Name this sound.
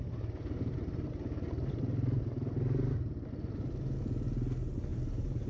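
engine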